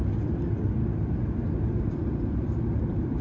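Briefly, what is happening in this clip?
Steady low cabin noise inside a Boeing 737-800 descending on approach: airflow over the fuselage and the CFM56-7B engines.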